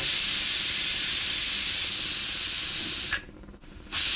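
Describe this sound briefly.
Stovetop pressure cooker whistling: a couple of light knocks.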